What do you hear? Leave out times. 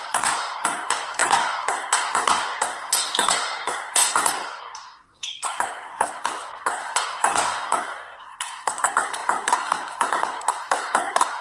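Table tennis rally with topspin strokes.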